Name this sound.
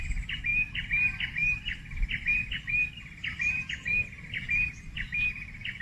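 bird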